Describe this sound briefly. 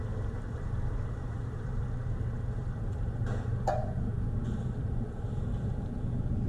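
Water poured from a tomato can into a skillet of simmering ground-beef sauce.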